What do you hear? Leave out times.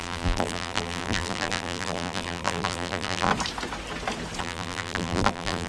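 Heavy thunderstorm rain.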